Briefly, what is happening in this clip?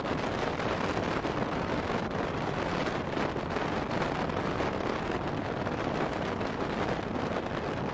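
Strong thunderstorm outflow wind rushing over the microphone: a loud, steady noise with small gusty swells, mixed with the running noise of the chase vehicle.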